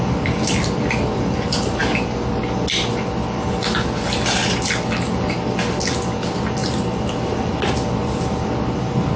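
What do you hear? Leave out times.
Cutlery scraping and clinking against a plate.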